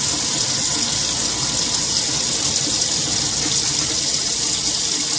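Kitchen faucet running a steady stream of water into a sink.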